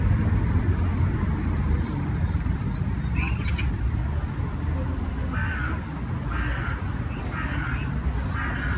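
An animal calling four times, short harsh calls about a second apart, over a steady low rumble.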